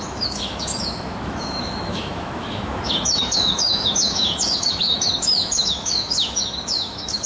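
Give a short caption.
Caged budgerigars chirping: quick runs of short, high, falling chirps in several bouts.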